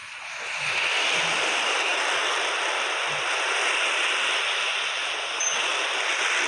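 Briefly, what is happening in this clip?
Ocean surf.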